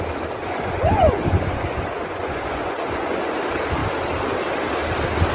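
Fast mountain stream rushing over rocks, a steady rush of water, with wind buffeting the microphone. A brief rising-and-falling tone sounds about a second in.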